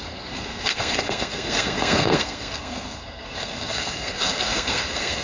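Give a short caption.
Scissors snipping a mandarin orange's stem.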